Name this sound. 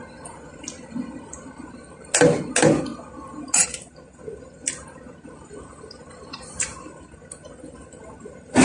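spoon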